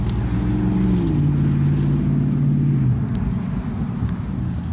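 A motor vehicle passing close by: its engine drone drops in pitch about a second in as it goes past and fades away after about three seconds, over a steady low traffic rumble.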